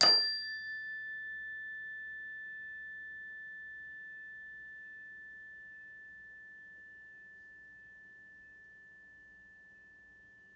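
A single struck metal chime rings one clear tone that fades slowly over about eleven seconds. Its higher overtones die away within the first second or two.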